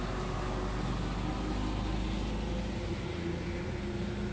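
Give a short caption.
Steady hiss of rain falling on a street, with the low hum of a car engine underneath as a car creeps along the wet road.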